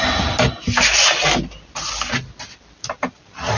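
A scoring tool scraping along a groove of a Scor-Pal scoring board through kraft card, scoring fold lines: about three short dry rubbing strokes with a few light clicks between them.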